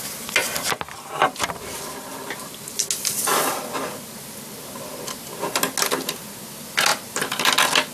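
Handling noise: scattered small clicks and taps as a camera is set down on a tabletop and plastic paint markers are picked up and laid down, with a quick run of clicks near the end.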